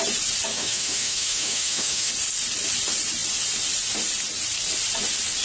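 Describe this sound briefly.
Red and green capsicum and onion stir-frying in oil in a stone-coated frying pan: a steady sizzle, with a wooden spatula scraping and knocking against the pan.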